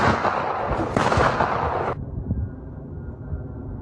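Loud crackling, hissing noise in two bursts that cuts off abruptly about two seconds in, followed by a quieter background with a faint steady hum.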